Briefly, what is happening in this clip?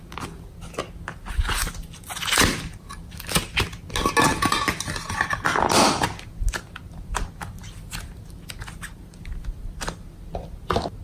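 Plastic piping bag crinkling and crackling as it is squeezed and handled, with soft clay being pulled and torn.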